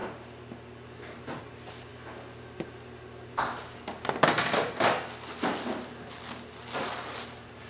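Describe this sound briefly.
Plastic wrap crinkling and rustling in bursts as dough pieces are lifted out from under it, with a few light taps as pieces are set down on a parchment-lined metal baking tray. A steady low hum runs underneath.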